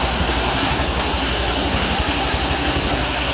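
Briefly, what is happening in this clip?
Fast, rocky mountain river rushing through whitewater rapids: a steady, even rush of water throughout.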